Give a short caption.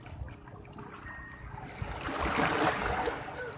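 Small waves lapping and splashing against a concrete seawall.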